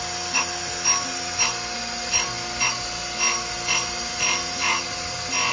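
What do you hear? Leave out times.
Brown & Sharpe surface grinder running with a steady whine while its wheel grinds a small round steel part for a differential rebuild.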